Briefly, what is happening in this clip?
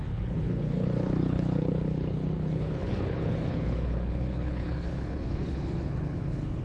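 Street traffic: motor vehicle engines running and several vehicles passing close by one after another.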